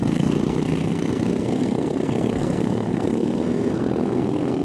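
Engines of several racing ride-on lawn mowers running hard as they pass on the course, a steady, loud engine noise.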